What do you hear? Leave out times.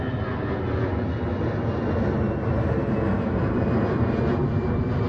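Jet airliner passing overhead.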